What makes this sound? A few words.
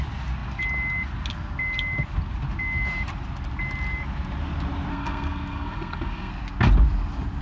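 car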